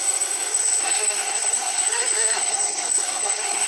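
Small electric motors of an RC model tug boat running as it turns in place in the water, a steady whine that wavers in pitch and loudness, over a thin, very high steady tone.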